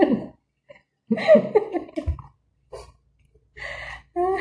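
A woman laughing in several short bursts, with a soft low thump about two seconds in.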